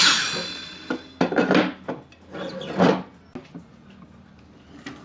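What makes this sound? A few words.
miter saw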